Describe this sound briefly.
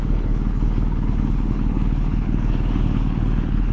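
BMW R nineT's air/oil-cooled boxer-twin engine running at town speed along with wind and road noise.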